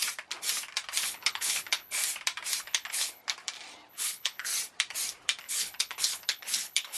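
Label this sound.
spray can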